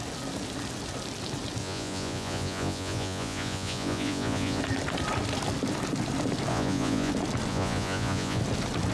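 Steady rain pattering, a dense haze of small drops and ticks that grows a little louder in the second half, with a faint low hum coming and going beneath it.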